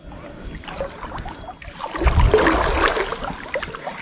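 Water sloshing and splashing close to the microphone, quiet at first and growing louder and choppier about halfway through, with a low rumble under it.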